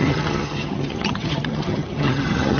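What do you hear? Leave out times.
Wind buffeting the microphone aboard a fishing boat, over a steady low hum.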